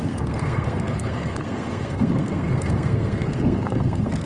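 Wind buffeting the microphone and tyre rumble of a bicycle rolling over rough concrete, with scattered faint ticks.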